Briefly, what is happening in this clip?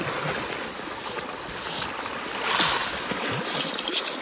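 Steady wash of water on a pebble beach.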